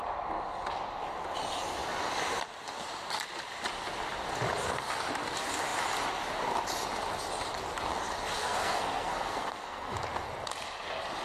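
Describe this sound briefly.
Ice hockey play: a steady scraping of skates on the ice, broken by frequent sharp clacks of sticks and puck.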